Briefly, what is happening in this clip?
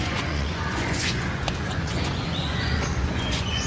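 Outdoor ambience: a steady low rumble with birds calling now and then, and a few faint taps.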